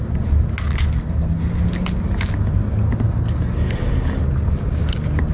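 Close handling noises as a caught sand bass and its lure are held and unhooked in gloved hands: a few sharp clicks, two close together about half a second in and more about one and a half seconds in and near the end, over a low steady rumble.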